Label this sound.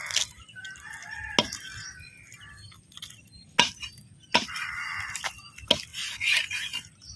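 fish chopping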